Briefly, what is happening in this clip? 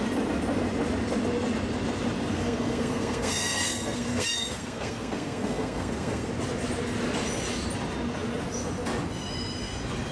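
A train rolling past close by, a steady loud rumble of wheels on rail with high-pitched wheel squeal coming and going many times.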